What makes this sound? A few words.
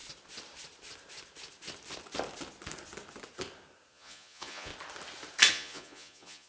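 rustling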